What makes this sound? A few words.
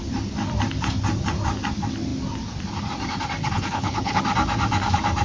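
pencil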